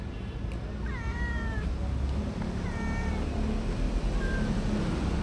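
Kitten meowing: four short, high meows spaced about a second and a half apart, the last one brief, over a low steady rumble.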